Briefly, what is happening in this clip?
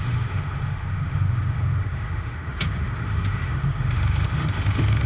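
Engine and road rumble heard from inside a moving car's cabin, low and steady, with a few faint clicks.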